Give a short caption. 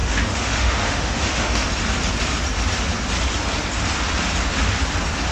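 Freight train of covered hopper grain wagons rolling past: a steady rumble of steel wheels on the rails, with clicks from the wheels passing over the track.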